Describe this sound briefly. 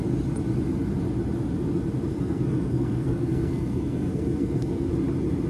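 Steady, unchanging low rumble of a Boeing 737-800 airliner's jet engines and airflow in flight.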